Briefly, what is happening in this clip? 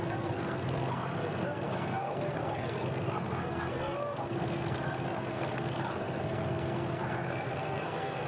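Demolition derby car engines running steadily, with crowd voices and shouts over them.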